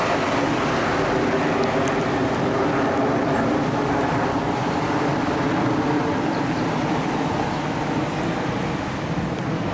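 Steady street traffic noise: vehicles running past with a constant engine hum.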